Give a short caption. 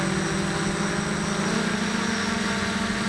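Electric motors and propellers of a DJI F450 quadcopter buzzing close to the microphone of a camera mounted on its frame.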